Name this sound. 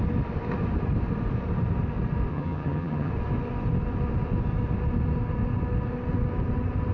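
wind noise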